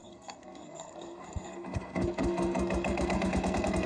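8 hp single-cylinder diesel engine of an irrigation water pumpset being hand-cranked and gathering speed. It fires about one and a half seconds in, catches, and runs with a fast, regular beat.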